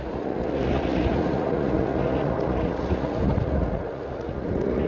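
Strong gusty wind of a sandstorm buffeting the microphone and rushing through the trees, a low rumble that rises and falls with each gust.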